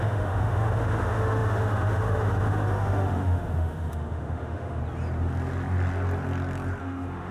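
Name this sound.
vehicle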